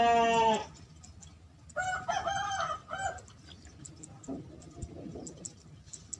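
Loud calls of an animal, heard twice: a long held call right at the start, then a shorter, broken one about two seconds in.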